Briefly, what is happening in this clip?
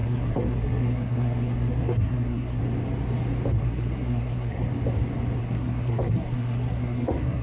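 Steady low hum of kitchen machinery such as ventilation.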